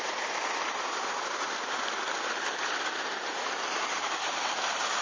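Surf washing over sand at the water's edge: a steady hiss of foaming seawater.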